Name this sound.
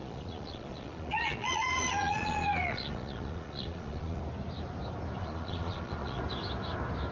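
rooster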